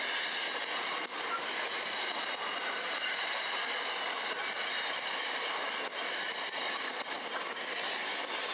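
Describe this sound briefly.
Loaded freight wagons of a steel train rolling slowly past at close range, their steel wheels clattering over the rail and squealing.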